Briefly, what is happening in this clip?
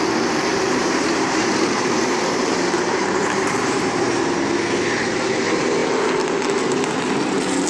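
A field of limited late model stock cars racing, their engines running hard together in a loud, steady drone whose pitch keeps rising and falling as the cars circle the track.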